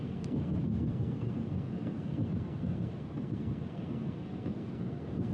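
Rolling thunder rumbling with steady rain, heard from inside a car's cabin; the rumble swells a few times.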